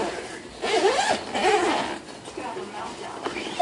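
An indistinct speaking voice, with no clear words, for a couple of seconds, mixed with some rustling noise.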